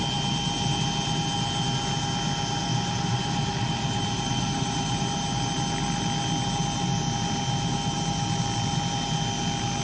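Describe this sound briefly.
Small helicopter running on the ground, its engine and rotor making a steady drone with a constant high whine.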